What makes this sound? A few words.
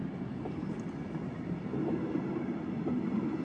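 train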